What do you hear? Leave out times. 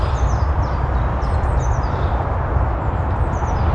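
Steady low rumble of wind on the microphone.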